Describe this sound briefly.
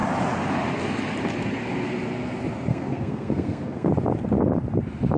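Wind blowing across the phone's microphone.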